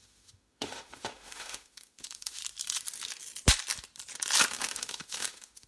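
Foil trading card pack wrapper crinkling and tearing open by hand, with a single sharp snap about halfway through.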